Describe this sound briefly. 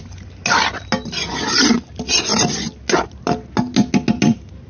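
Mutton in spice paste sizzling in hot oil in a black iron kadai.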